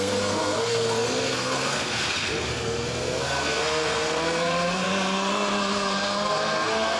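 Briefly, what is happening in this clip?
Fiat Seicento rally car's engine revving hard as the car accelerates.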